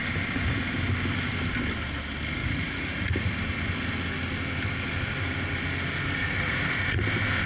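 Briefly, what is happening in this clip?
Snowmobile engine running steadily at cruising speed, with track and wind noise, heard from the machine itself. A few short knocks cut in.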